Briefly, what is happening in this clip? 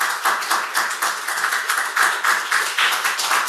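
Audience applauding.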